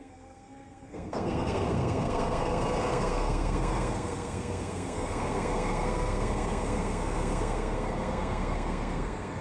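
MTU 12V 956 TB11 V12 diesel engine of a DB class 218 locomotive starting up: after a faint falling whine it fires about a second in, runs up loudly for a few seconds, then settles to a steady idle.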